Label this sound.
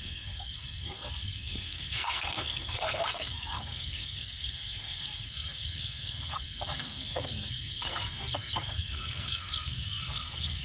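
water splashing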